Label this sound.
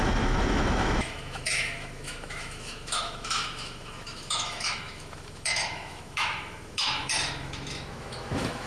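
car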